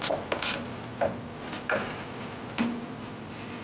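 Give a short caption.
Hand socket ratchet being worked on bolts at a car's front end.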